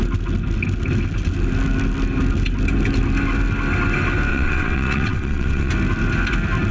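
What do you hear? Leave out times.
Fiat Palio rally car heard from inside the cabin, driven hard on a gravel stage. The engine revs rise and fall several times over a constant heavy rumble from the road, with scattered short clicks.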